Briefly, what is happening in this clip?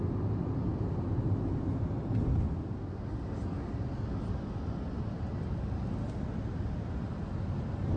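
Steady low road and engine noise heard from inside a vehicle travelling at speed on an expressway, with a few brief thumps.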